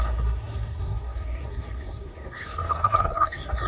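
Chickens calling faintly: short high descending peeps throughout, with a louder wavering call about three seconds in.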